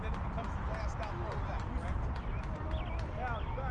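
Indistinct chatter of several overlapping voices, none clear enough to make out, over a steady low rumble.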